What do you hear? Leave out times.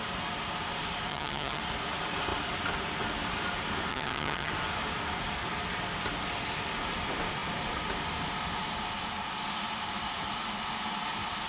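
Steady hiss and rumble of the LMS Black Five steam locomotive 44767 standing at a station, with no chuffing beat.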